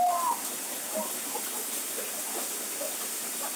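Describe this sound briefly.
Tractor-driven grain-cleaning machine running: its winnowing fan gives a steady rushing hiss, with small scattered rattles as grain shakes across the sieve.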